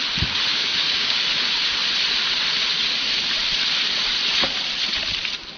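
Water gushing and spraying out of the base of a hydraulic ram pump and splashing on wet concrete, a steady hiss with a couple of dull knocks. The rush cuts off suddenly near the end.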